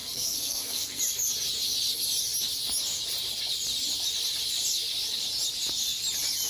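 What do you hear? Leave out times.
A flock of weaver birds chirping all at once, a dense high twittering chorus of many short overlapping chirps that goes on without a break.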